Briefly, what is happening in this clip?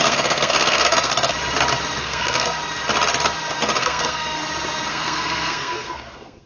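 KitchenAid electric hand mixer running steadily, its wire beaters whipping thick French meringue in a glass bowl, with louder rattles now and then.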